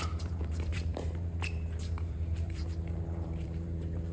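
Pickleball rally: a sharp pop of paddle on ball right at the start and a second pop about a second later, with light footsteps and small scuffs on the hard court in between, over a steady low hum.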